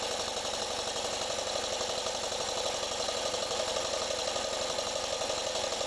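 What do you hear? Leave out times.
Model horizontal steam engine running fast, a steady clatter of rapid exhaust beats and hiss.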